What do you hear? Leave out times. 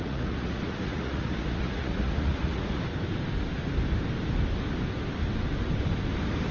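Large ocean waves breaking, a steady rushing wash of surf with wind buffeting the microphone and rumbling in the lows.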